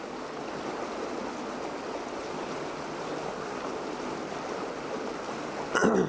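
Swift water rushing through a drainage gutter at a culvert, a steady rush. Near the end, a short, loud sound sweeps down in pitch.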